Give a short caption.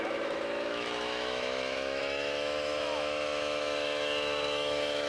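1987 Johnson 40 hp two-stroke outboard running at a fast, steady speed, having fired up with its kill-switch wiring bypassed: the intermittent key switch had been cutting the spark.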